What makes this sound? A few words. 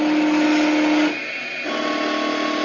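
robot arm motor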